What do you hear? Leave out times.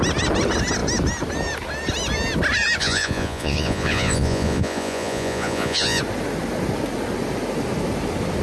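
A flock of gulls calling.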